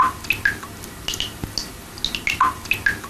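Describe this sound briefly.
Musique concrète soundtrack: a looped pattern of short, pitched, drip-like plinks at several different pitches.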